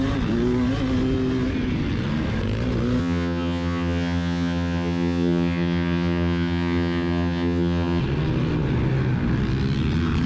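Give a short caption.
Motocross dirt bike engine heard up close from the bike itself, revving up and falling back again and again as the rider works the throttle through the gears and turns.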